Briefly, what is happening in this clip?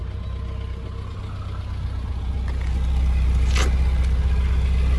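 MG Midget's four-cylinder engine idling steadily.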